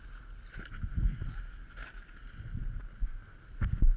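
Muffled wind and rumble on a GoPro's microphone inside its housing, with a few dull knocks about three and a half seconds in as the snowboard and camera are jostled.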